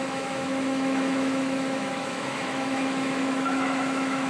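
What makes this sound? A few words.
factory machinery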